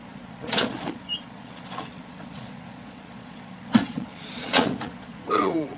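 A few knocks and bumps with some rustling from the webcam being handled close to the microphone. Near the end comes a short voice sound that falls in pitch.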